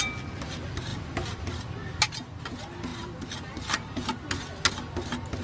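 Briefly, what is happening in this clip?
Metal spatulas tapping and scraping on a stainless-steel cold plate as rolled ice cream is spread, chopped and scraped up into rolls.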